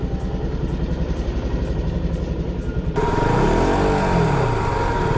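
KTM 390's single-cylinder motorcycle engine running at low speed. About four seconds in it is revved up and back down once, with a smaller blip of the throttle near the end.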